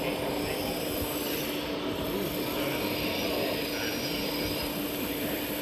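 Hydraulic pump of a radio-controlled Liebherr R 960 SME model excavator running with a steady whine as the boom and bucket move.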